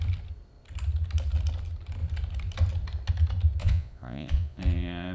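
Typing on a computer keyboard: a quick, uneven run of key clicks for about four and a half seconds. Near the end it gives way to a man's voice holding one drawn-out sound.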